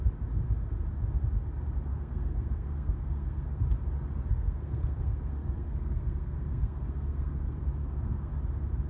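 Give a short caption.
Steady low rumble of a car cruising at motorway speed, heard from inside the cabin: tyre, road and engine noise with no changes of pace.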